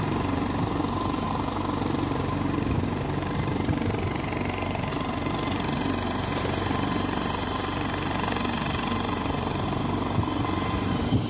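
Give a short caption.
Helicopter running on the ground with its rotor turning, giving a steady engine and rotor hum with a faint high whine.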